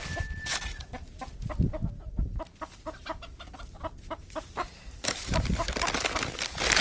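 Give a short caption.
Domestic chickens clucking as they peck and scratch in straw.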